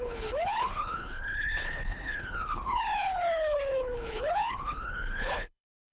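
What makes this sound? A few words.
police siren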